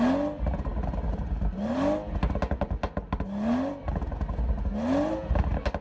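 BMW 340i F30's turbocharged 3.0-litre B58 inline-six, Stage 2 tuned with a crackle map, blipped four times in quick succession. Each rev rises briefly and then drops off into a rapid string of crackles and pops from the stock exhaust.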